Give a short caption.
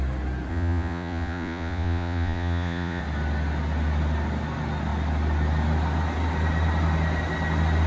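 Great Western Railway Class 158 diesel multiple unit approaching along the platform and running past, its diesel engines making a steady low drone.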